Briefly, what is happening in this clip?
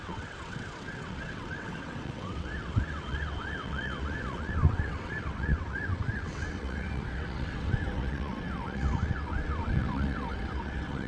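Fire engine siren.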